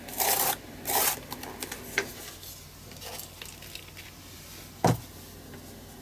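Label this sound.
palette knife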